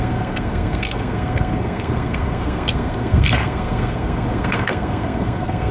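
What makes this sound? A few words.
screws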